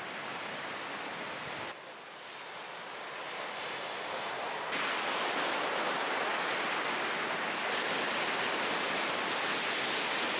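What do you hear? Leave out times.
Ocean surf washing on a beach.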